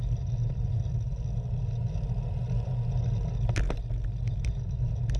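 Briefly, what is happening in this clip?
Steady low rumble of wind and road vibration on a bicycle-mounted action camera while riding, with scattered sharp clicks and knocks.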